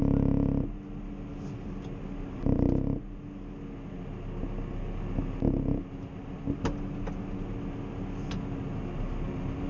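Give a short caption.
Tractor engine running steadily under load, heard inside the cab while it drives the sand sweeper through the power take-off, with a low steady hum.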